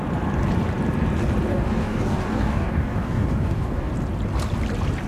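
Jet engines of a departing easyJet Airbus A320-family airliner climbing away after takeoff: a steady low rumble that slowly fades.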